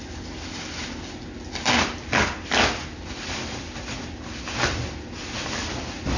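Plastic bubble wrap crinkling and rustling as it is cut open with a utility knife and pulled away from the packed parts, with three louder crackles between about one and a half and two and a half seconds in.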